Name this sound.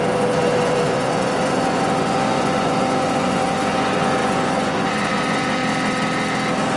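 tractor engine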